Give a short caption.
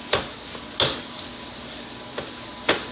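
Pastry cutter knocking and clicking against a plastic mixing bowl as it cuts butter into a flour-and-oat crisp topping: several irregular taps.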